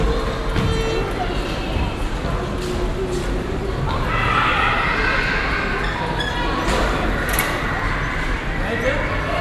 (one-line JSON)
{"title": "wolfsburg, autostadt, mobiversum", "description": "nachmittagsbetrieb, kinder auf tretfahrzeugen, elternrufe\nsoundmap:\ntopographic field recordings and social ambiences", "latitude": "52.43", "longitude": "10.79", "altitude": "62", "timezone": "GMT+1"}